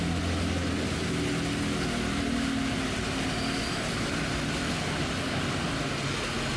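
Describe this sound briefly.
Double-decker bus engines running as the buses move in and out of the stands, with tyre noise from the wet road.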